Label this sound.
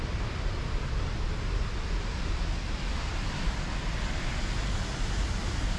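waterfall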